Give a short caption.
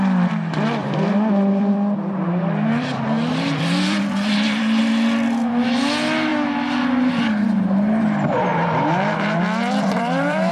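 Drift cars, a BMW E36 among them, at full throttle through slides, engines revving up and down over and over.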